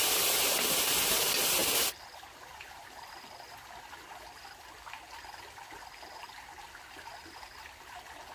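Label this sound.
hiss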